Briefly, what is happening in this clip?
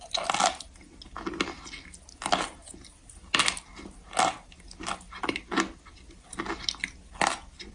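Close-miked biting and chewing of a hard chalk bar, with frequent sharp crunches as pieces snap off and are ground between the teeth.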